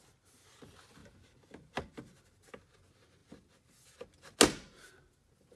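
Plastic coolant overflow bottle of a 2004 Jeep Wrangler knocking and clicking as it is worked into its mount, a string of light knocks with one sharp loud clunk about four seconds in.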